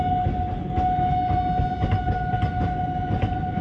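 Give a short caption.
Passenger coaches of an Indian Railways express train rolling past, wheels clattering steadily over the rail joints.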